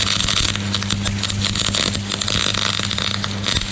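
MIG welder arc crackling steadily with many sharp irregular pops as a seam is welded on a steel cattle crush with the heat turned up, over a steady low hum. The arc cuts off at the end.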